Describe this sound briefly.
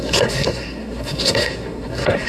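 Kitchen knife chopping vegetables on a cutting board.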